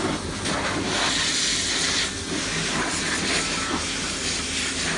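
Pet grooming blower dryer blowing a steady rush of air through its hose onto a cat's fur to dry it.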